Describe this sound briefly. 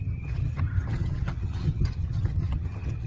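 Footsteps rustling and crunching through dry leaf litter on a forest floor, in uneven steps.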